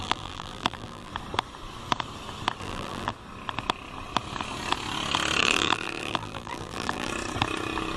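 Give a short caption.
Road and traffic noise heard from a moving bicycle.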